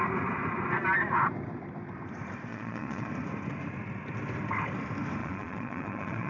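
Fishing boat's engine running steadily, with wind and water noise over it.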